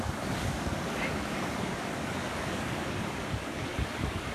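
Ocean surf washing onto a sandy beach, a steady rushing hiss, with wind buffeting the microphone in low, irregular rumbles.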